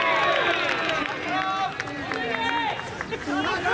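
Several voices shouting and calling out at once, overlapping in a loud, high-pitched babble.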